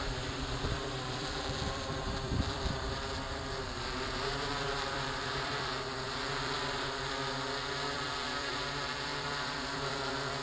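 DJI S800 hexacopter's six electric motors and propellers running steadily, a constant multi-tone propeller buzz. A few low rumbling buffets come through about a half to two and a half seconds in.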